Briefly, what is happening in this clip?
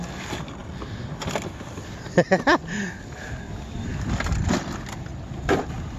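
Riding noise from a Daymak e-bike rolling over wet concrete: wind rushing over the microphone with a low rumble.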